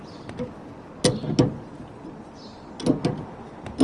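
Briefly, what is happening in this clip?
Combination spanner clicking against the shock absorber's upper mounting nut as the nut is turned down the piston rod in short strokes, the spanner lifted off and refitted each time.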